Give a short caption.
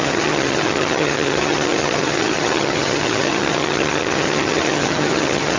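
Heavy rain pouring down steadily onto a street, a dense unbroken hiss.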